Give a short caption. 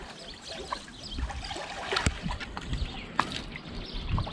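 Water splashing and sloshing in a dunk tank as a person goes under head-first into a handstand, with a few sharp drips and clicks.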